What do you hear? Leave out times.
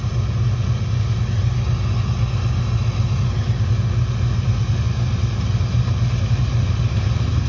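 New Holland TC56 combine harvester running steadily as it harvests, a deep engine drone that grows a little louder as the machine comes closer.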